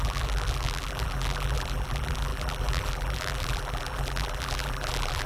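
Shallow rocky creek running over stones: a steady rush of flowing water with a low rumble underneath.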